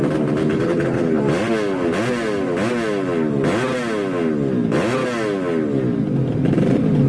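Tuned 130cc underbone (bebek) drag-bike engine being revved in quick blips at the start line, its pitch climbing and dropping about five times in a row, then settling back to a steady fast idle near the end.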